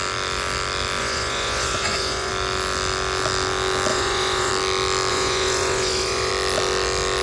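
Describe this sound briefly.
Electric dog-grooming clippers running steadily with a constant buzz as the blade shaves through a dog's thick curly coat.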